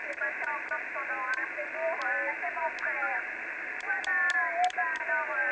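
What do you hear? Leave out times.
Single-sideband voice from a distant station received on a Kenwood TS-480 HF transceiver on 20 metres. It is thin and band-limited, with no bass and nothing above about 2.7 kHz, heard through the DSP receive filter as its low and high cut are adjusted. Scattered sharp clicks run through it.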